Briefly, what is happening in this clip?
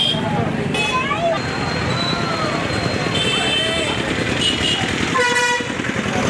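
Busy market ambience: many people talking at once, with several short vehicle horn toots scattered through.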